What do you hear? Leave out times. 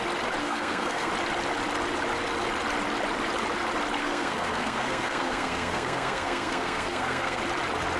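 Steady rushing and splashing of a small waterfall spilling into a rocky pool.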